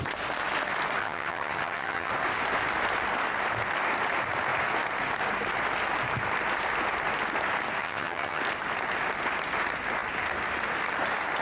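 Audience applauding: dense, steady clapping that breaks out suddenly at the start.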